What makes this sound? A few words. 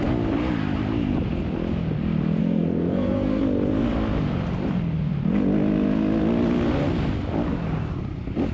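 motorcycle engine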